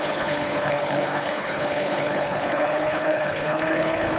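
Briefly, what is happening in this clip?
Two-stroke chainsaw running steadily at high revs while its bar cuts through a hewn log wall.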